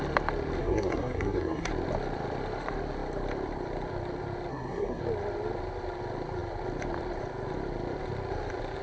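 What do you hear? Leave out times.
Motorcycle engine running over a rough dirt trail, its note rising and falling with the throttle over a low rumble. Scattered clicks and rattles come from the bumpy ride.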